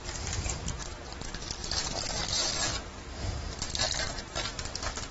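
A baseball card pack's wrapper being torn open and crinkled by hand. It comes in several short crackling bursts, loudest around two and a half seconds in.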